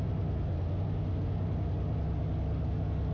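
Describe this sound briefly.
Dirt late model race car's V8 engine running loud at a nearly steady pitch.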